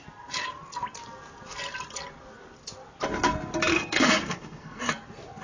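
Soaked split peas tipped by hand into water in a 5-litre Contura pressure cooker, pattering and splashing. Then the metal lid is fitted and the handles are locked, with a loud clatter and scraping of metal about halfway through and a few knocks near the end.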